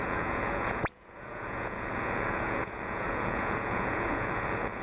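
Receiver static from an HF transceiver tuned to 27.520 MHz on the 11-metre band: a steady rush of band noise with no readable signal. About a second in, and again near the end, it drops out sharply and swells back up over about a second.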